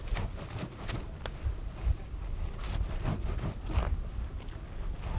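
Hands rubbing and crushing salted rubber-tree leaves against a woven capan tray: repeated scratchy rasping strokes, about two a second, with soft low thumps as the hands press down. This is the leaves being bruised so that their juice comes out.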